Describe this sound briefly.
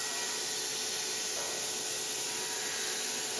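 Quick Jet VL1S micro milling machine rough-milling HRC52 hardened steel with a 4 mm bull-nose end mill at 14,400 rpm. It makes a steady high cutting whine over hiss.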